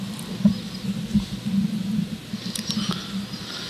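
Scratchy rustling and a few light knocks of something being handled close to the desk microphone, loudest about a second in.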